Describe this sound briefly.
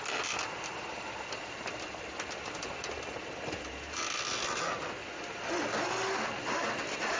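Wooden hitch-mounted snow plow blade scraping and pushing snow across a driveway as a Honda Ridgeline reverses, its engine running underneath.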